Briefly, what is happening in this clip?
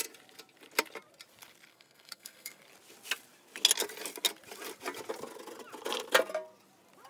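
Black sheet-metal ammo-can stove being taken apart by gloved hands: irregular clicks, knocks and scrapes as the metal inner pieces are lifted out and handled, over a light rustle.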